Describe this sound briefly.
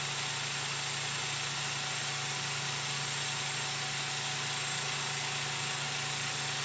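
Line-boring equipment running steadily, a constant machine hum with no change in pitch or level.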